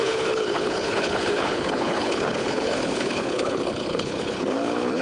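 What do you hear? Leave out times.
KTM two-stroke enduro motorcycle engine running under throttle on a dirt trail, heard from a helmet camera.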